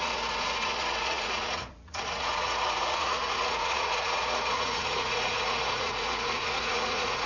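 Ham IV antenna rotor's drive motor and gears turning the housing: quite noisy, and it sounds absolutely dry, as if no lubrication is left in the bearings. It stops briefly about one and a half seconds in, then runs again until just before the end.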